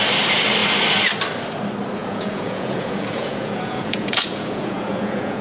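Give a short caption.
Factory assembly-line noise.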